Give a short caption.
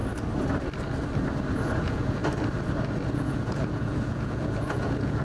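Diesel railcar running steadily along the track as heard from the driver's cab: a constant engine drone.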